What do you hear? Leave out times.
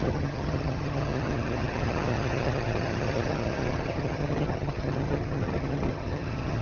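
BMW R 1200 GS motorcycle under way at road speed, its boxer-twin engine running steadily under a heavy rush of wind noise.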